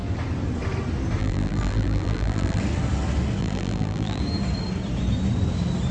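Heavy road traffic: a steady rumble of slow-moving cars. About two-thirds of the way in, a high, steady whistle-like tone comes in and holds.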